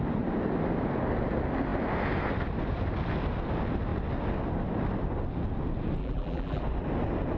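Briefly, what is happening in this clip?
Loud, steady wind rushing and buffeting over a camera microphone in flight under a paraglider.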